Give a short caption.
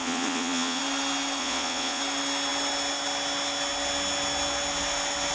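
Repaired sewing machine motor, fitted with a new armature and carbon brushes, running freely at speed with a steady whine over a hiss: a test run showing it is ready to use.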